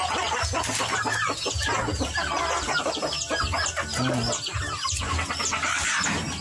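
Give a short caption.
A flock of free-range chickens, chicks among them, clucking and peeping continuously as they feed on corn, with many quick high chirps throughout.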